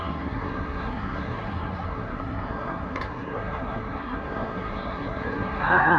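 Steady roadside traffic noise from a city street, with a single click about halfway through and a brief voice near the end.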